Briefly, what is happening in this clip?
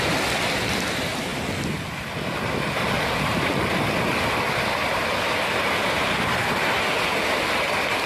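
Steady rush of muddy floodwater pouring over a wadi bed after heavy rain.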